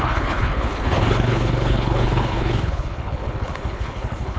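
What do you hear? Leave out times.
Honda Super Cub C125's single-cylinder four-stroke engine and exhaust running, the pitch rising and falling with the throttle.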